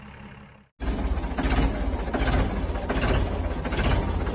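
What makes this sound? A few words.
tractor engine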